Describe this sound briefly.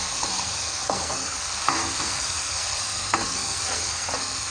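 Sliced mushrooms sizzling in hot oil in a wok with fried shallots and garlic.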